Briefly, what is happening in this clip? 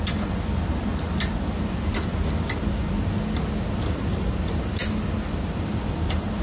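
Scattered, irregular sharp metal clicks and taps as a Phillips screwdriver backs out the spring-loaded screw holding the hard drive cage in an all-in-one PC's metal chassis, over a steady low hum.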